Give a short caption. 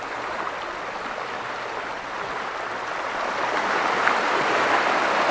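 Small sea waves washing onto a rocky shore: a soft rushing hiss that swells and fades several times.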